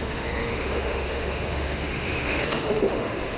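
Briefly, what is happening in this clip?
Radio-controlled late model race cars whining high and wavering, the pitch rising and falling as they lap the dirt oval.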